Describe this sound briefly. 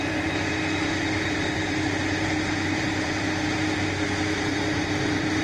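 Large Fendt tractor diesel engines running hard under load in deep mud.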